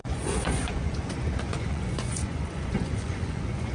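Scattered light clicks and knocks of a knife cutting food held in the hand, with no cutting board, irregularly spaced over a faint steady hiss.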